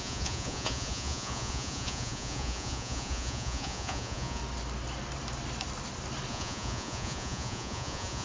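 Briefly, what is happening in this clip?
Chopped red onion sizzling as it fries in oil in a stone-coated pot, stirred with a wooden spoon that scrapes and taps against the pan, over a steady low hum.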